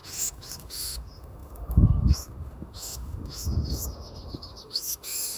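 Black-throated sparrows giving a string of short, high chirps, about two a second, with a low thump about two seconds in and another near four seconds.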